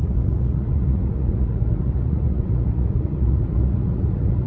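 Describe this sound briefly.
Steady low rumble of a vehicle on the move: road and engine noise.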